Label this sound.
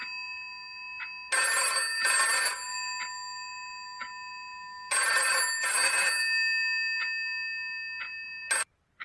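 telephone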